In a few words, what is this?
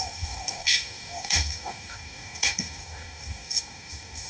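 ambience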